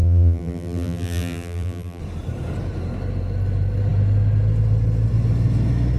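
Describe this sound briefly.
Vehicle engine and road noise heard from inside a moving vehicle.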